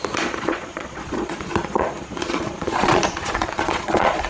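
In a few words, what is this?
plastic bag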